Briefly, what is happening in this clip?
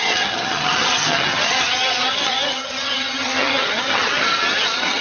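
Small two-stroke engines of 1/5-scale gas RC trucks racing. Several engines rev up and drop off throttle over and over, their pitches rising and falling and overlapping.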